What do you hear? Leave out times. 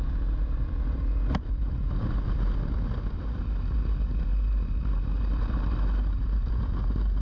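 Honda CRF250L single-cylinder four-stroke engine running steadily while riding at cruising speed on a dirt road, mixed with heavy wind buffeting on the microphone.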